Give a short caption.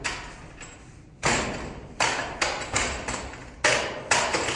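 Wing Chun wooden dummy (mook yan jong) being struck.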